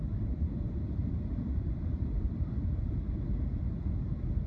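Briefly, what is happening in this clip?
Jet airliner cabin noise on final approach: a steady low rumble of the engines and rushing air, heard from inside the passenger cabin.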